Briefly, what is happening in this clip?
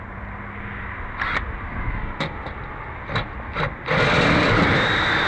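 A few scattered clicks and knocks of handling.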